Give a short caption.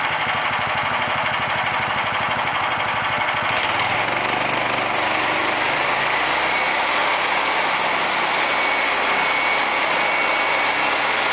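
Engine of a homemade bandsaw sawmill running steadily.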